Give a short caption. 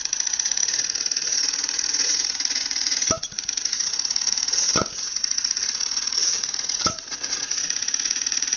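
Hexbug Tombstone toy robot's small electric motor spinning its 3D-printed asymmetric blade, a steady high whine.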